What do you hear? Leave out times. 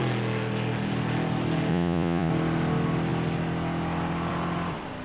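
Drag-racing vehicle at full throttle down the strip, the engine note climbing steadily.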